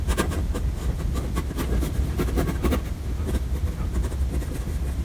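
Yellow wooden graphite pencil scratching faintly on paper in short, light sketching strokes, busiest in the first three seconds.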